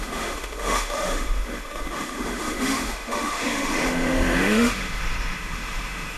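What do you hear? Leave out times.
Off-road dirt bike engine revving up and down on a rough trail, its pitch rising and falling again and again, with rattling from the bumpy ground.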